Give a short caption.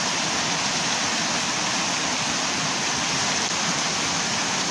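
Shallow stream running over rocks and pebbles: a steady rush of water.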